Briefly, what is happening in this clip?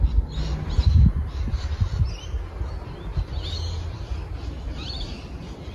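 Several birds chirping and calling in short, quick rising and falling notes, over an irregular low rumble with occasional thumps.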